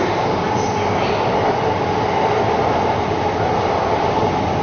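Train running along the tracks: a steady, even rumble of wheels on rail.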